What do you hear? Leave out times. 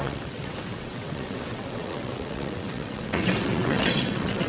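Freight train of tank cars rolling past close by, its wheels clicking and clattering over the rail joints.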